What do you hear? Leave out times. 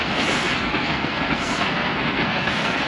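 Train rolling along the rails: a steady rumble of steel wheels on track.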